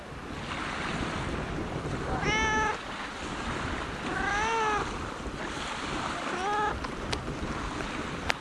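A tabby-and-white cat meowing three times, short calls about two seconds apart, the middle one rising and falling in pitch. A steady rush of wind on the microphone runs underneath.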